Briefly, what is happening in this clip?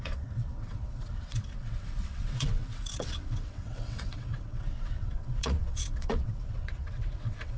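Scattered clicks and metallic clinks of hand tools working on a truck's steering column as T30 Torx screws are worked out, over a steady low hum.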